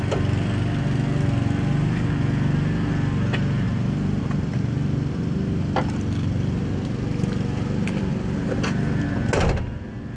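Pickup truck engine idling with a steady low rumble while the driver climbs out, with a few small clicks and knocks. About nine seconds in, the driver's door is slammed shut with one loud bang, and the rumble is quieter after it.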